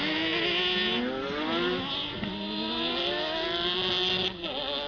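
Ice-racing cars' engines revving hard, the pitch climbing and falling again and again with throttle and shifts. The engine sound drops away suddenly at about four and a half seconds.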